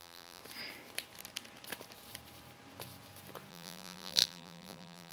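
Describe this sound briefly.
Small clicks and rustles of a smartwatch being handled and pushed back into its box packaging.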